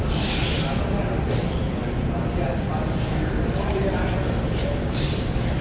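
A steady low rumble under faint speech, with a short hiss about half a second in and another near the end.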